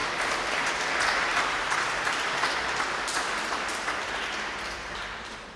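Audience applauding, steady at first and fading out near the end.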